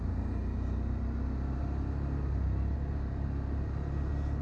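Honda Monkey 125's air-cooled single-cylinder engine running steadily as the bike is ridden, with rushing wind and road noise.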